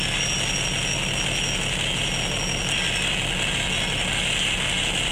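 EMD SW1200 switcher's V12 diesel running steadily as it slowly moves loaded hopper cars, with a thin high whine coming and going.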